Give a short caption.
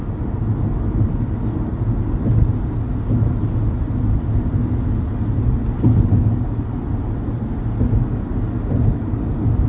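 Car driving on a highway.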